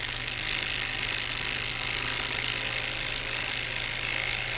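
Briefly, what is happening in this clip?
Impact wrench driving a galvanised coach screw through a rail bracket into a timber fence post.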